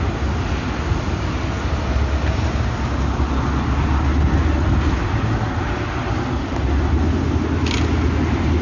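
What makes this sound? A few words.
car engine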